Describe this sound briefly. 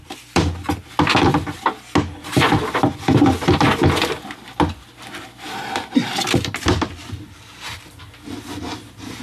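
Handling noise on a plastic snake rack: irregular knocks, taps and rubbing close to the microphone.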